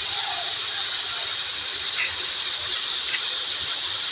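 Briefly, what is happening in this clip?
Shrimp sizzling in hot oil in a wok, a steady high hiss.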